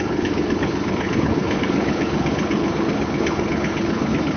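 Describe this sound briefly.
Kawasaki Mule 3010's three-cylinder diesel engine idling steadily while warming up, waiting for the thermostat to open.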